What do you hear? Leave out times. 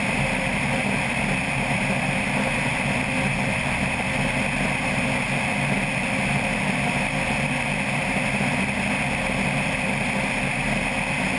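Single-engine propeller plane's engine and propeller droning steadily in cruise, heard from a camera mounted outside the fuselage beside the cowling.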